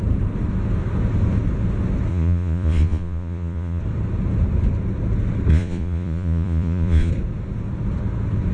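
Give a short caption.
1968 Chevrolet Camaro's engine running as the car drives, with steady road rumble.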